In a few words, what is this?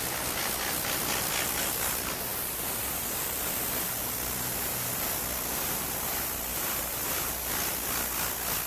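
air blow gun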